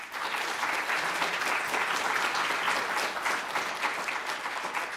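An audience applauding, starting all at once and holding steady.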